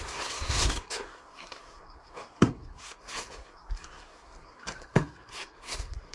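Footsteps and scattered knocks and scrapes of handling work, with a few sharp clicks. Near the end, a trowel scrapes dabs of adhesive onto a polystyrene insulation board.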